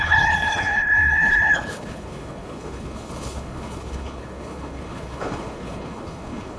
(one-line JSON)
{"title": "Les Aspres, France - Les Aspres, le coq", "date": "2014-02-13 16:40:00", "description": "Près d'une rivière on entend un coq qui chante, Zoom H6, micros Neumann", "latitude": "48.69", "longitude": "0.59", "altitude": "246", "timezone": "Europe/Paris"}